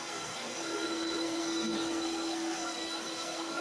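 An electric pet-grooming blower runs steadily, blowing air through its hose nozzle over a husky's coat with a hiss and a motor whine, then is switched off abruptly at the very end.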